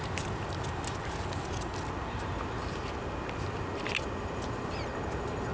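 Steady outdoor background noise with a few light clicks, one sharper click about three and a half seconds in.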